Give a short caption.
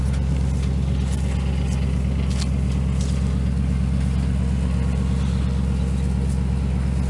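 A 1977 Chevrolet 30 pickup's 350 cubic-inch V8 gas engine running at a steady idle, with a deep, even rumble that does not change pitch.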